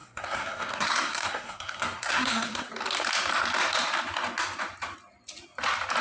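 Plastic toy train track sections clattering and clicking against each other as they are handled, in a quick irregular run of light clicks that stops briefly about five seconds in.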